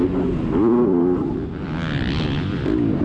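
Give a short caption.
Onboard engine of a 250cc four-stroke motocross bike at racing speed, its pitch climbing and falling as the throttle is worked.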